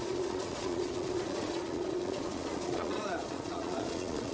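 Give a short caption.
KODI ATC seaweed chopping machine running steadily: a dense mechanical clatter over a constant hum.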